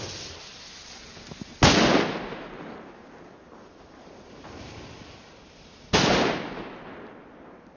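Two New Year's firecrackers (Böller) going off about four seconds apart, each a sharp, loud bang with a rumbling tail that dies away over about a second. A brief, fainter hiss comes at the very start.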